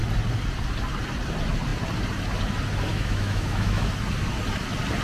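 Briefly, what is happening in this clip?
City road traffic rumble with vehicle engines passing.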